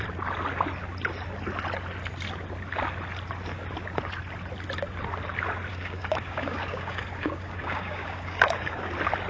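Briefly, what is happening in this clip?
Water splashing and lapping against a kayak as it is paddled across choppy lake water, with many small irregular splashes over a steady low rumble.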